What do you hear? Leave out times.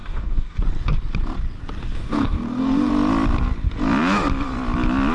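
Kawasaki KX250F four-stroke motocross bike engine at riding speed, revving up in rising sweeps and dropping off again and again as the throttle is opened and shut through the track's sections, with wind rush on the microphone.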